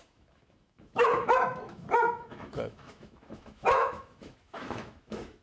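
Dog barking repeatedly. A quick run of sharp barks starts about half a second in, with a loud one near the middle.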